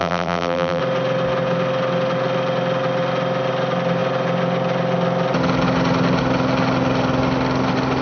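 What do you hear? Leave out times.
Indexable face mill on a milling machine cutting through hardened A2 tool-steel weld buildup, throwing sparks: a loud, steady machining sound carrying several fixed pitched tones. The tone pattern shifts abruptly a few times.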